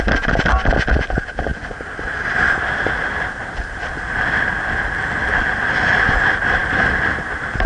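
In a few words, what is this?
wind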